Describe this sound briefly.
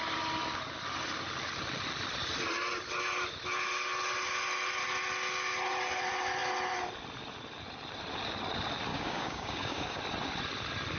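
Locomotive whistle on a passing train.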